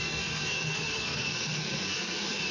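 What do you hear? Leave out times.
Corded electric drill running steadily under load as a 5/8-inch bit bores through a wooden table leg and its frame.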